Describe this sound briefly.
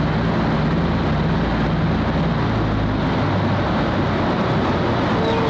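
The PBY-5A Catalina's two Pratt & Whitney R-1830 radial engines, about 1200 hp each, heard from inside the aircraft as a loud, steady drone.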